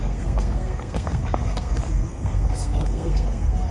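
Footsteps on street pavement while walking, over a steady low rumble on the microphone.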